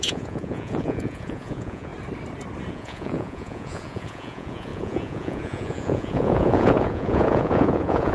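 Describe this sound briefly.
Gusty wind buffeting the microphone over faint, indistinct voices in the distance.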